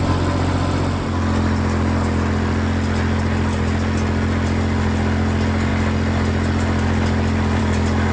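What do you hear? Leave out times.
Farm tractor engine running steadily under load while pulling a side-delivery hay rake.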